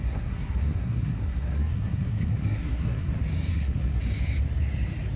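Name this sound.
pickup truck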